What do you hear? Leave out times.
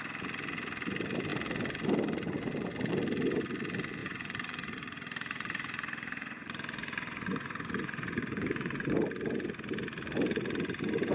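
Single-cylinder diesel engines of two-wheel walking tractors running under load as they pull trailers through deep mud.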